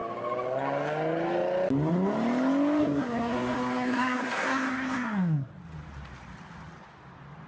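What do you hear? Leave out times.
Ford Mustang engines revving hard in about four surges, each rising and falling in pitch, with tyres squealing and skidding through burnouts and slides.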